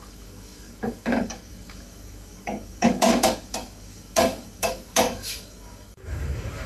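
Metal ladle clinking and knocking against the sides of a steel cooking pot while stirring thick milk and grated carrot, a scattered run of sharp clinks about a second in and again from about three to five and a half seconds in. Near the end a steady low rumble starts.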